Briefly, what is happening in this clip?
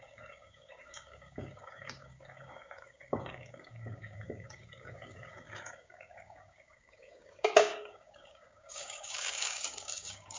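Tuna roe curry simmering in a frying pan, its thick sauce bubbling.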